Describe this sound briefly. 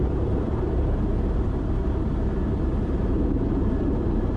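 Airbus H125 helicopter running.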